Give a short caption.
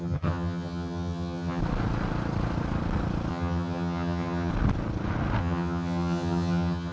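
Off-road motorcycle engine running under changing throttle as the bike is ridden, its note rising and falling.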